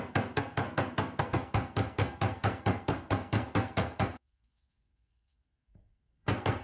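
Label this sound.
hammer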